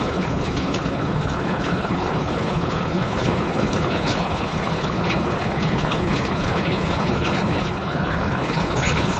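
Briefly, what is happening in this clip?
Scania N94UD double-decker bus under way, heard from the upper deck: the steady drone of its 9-litre five-cylinder diesel and road noise, with frequent rattles from the body and fittings.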